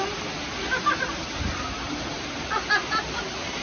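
Steady rushing of rain falling, with a few short bits of voices.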